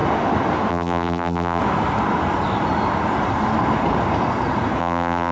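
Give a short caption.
London Underground Central Line 1992-stock trains pulling away on the tracks: a steady rumble of wheels and traction that eases slightly as they recede.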